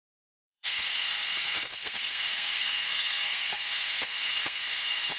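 Steady high hiss of a running forge burner, with a few faint metallic clicks, after about a second of dead silence at the start.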